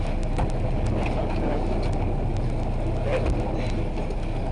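Steady low rumble of a charter fishing boat at sea, its engine and the wind on the microphone, under indistinct voices of people on deck.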